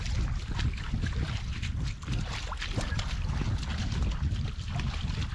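Wind buffeting the microphone as a steady low rumble, with splashing from a person and a dog wading through shallow lake water off a pebble shore.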